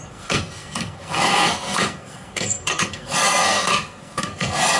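Kitchen knife drawn through a pull-through knife sharpener, being sharpened: about four scraping strokes, each under a second, with short clicks of the blade between them.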